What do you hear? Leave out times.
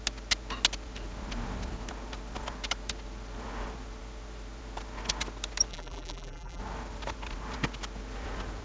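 Scattered light clicks and faint scraping as small star-head screws are turned out of a Fein MultiMaster multitool's plastic casing with a T15 star key.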